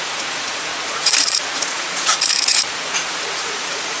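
Utility-knife blade scraping softened red varnish off a wooden revolver grip panel: two short scrapes, about a second in and again past the middle.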